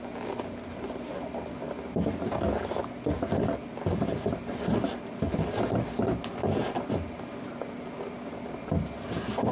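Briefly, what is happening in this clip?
Air Jordan 11 sneakers being handled and shifted on a cloth-covered table.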